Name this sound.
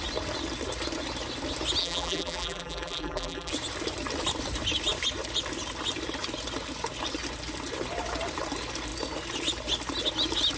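finch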